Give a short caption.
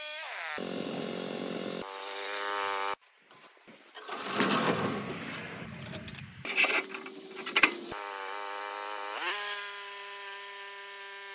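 Portable bandsaw mill's engine and band blade running at a steady pitch, which sags as the blade works through the log.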